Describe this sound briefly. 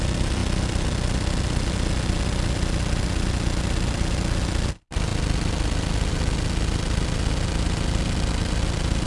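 Machine gun firing fully automatic in long continuous bursts, broken by several brief pauses.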